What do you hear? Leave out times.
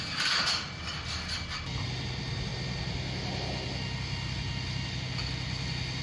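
A Volvo 160 excavator's diesel engine runs steadily.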